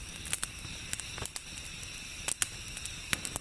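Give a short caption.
Night insects, crickets or cicadas, keep up a steady high-pitched chorus.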